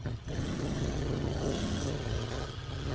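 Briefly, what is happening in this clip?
Honda X-ADV's 745 cc parallel-twin engine accelerating hard.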